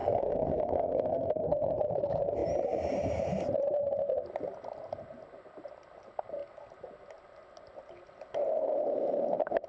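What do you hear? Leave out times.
Scuba diver breathing underwater through a regulator.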